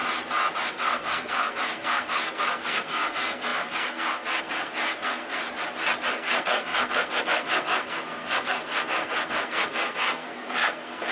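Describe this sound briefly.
Hand sanding a balsa wood block wingtip with sandpaper.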